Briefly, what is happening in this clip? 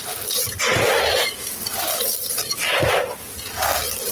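Dry sand-cement chunks crushed and crumbled by hand, with gritty crunching and grains and small pieces falling and scraping into a clay pot.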